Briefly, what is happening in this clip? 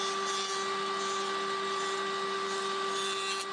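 Industrial thickness planer running with a steady motor whine.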